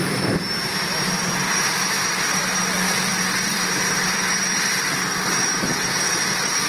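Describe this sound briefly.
General Electric J85 turbojet of a jet dragster running loudly.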